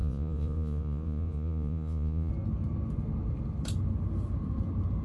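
Steady low rumble of a Tokaido Shinkansen bullet train, heard from inside the passenger car while it runs along the line. A faint hum fades out about halfway, and a single sharp click comes about four seconds in.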